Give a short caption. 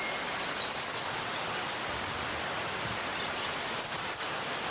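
Birds chirping.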